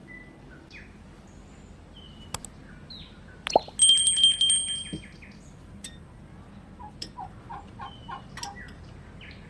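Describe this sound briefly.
Small birds chirping and calling on and off.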